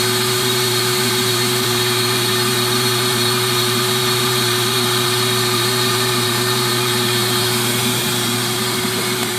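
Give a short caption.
The vacuum motor of a vacuum seeder runs steadily, with a constant high hum.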